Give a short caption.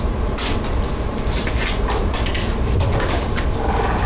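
Classroom room noise.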